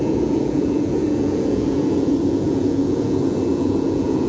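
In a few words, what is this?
blower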